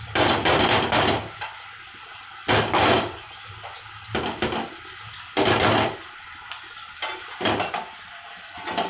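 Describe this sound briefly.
Kitchen work at a gas stove.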